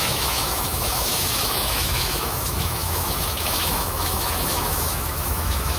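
Pressure-washer spray hitting a glass tabletop: a steady hiss and splatter of water.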